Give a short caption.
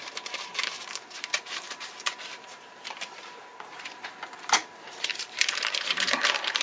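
Plastic sous vide bag crinkling and rustling as it is handled and emptied over a stainless steel bowl, with scattered clicks and a few sharp knocks.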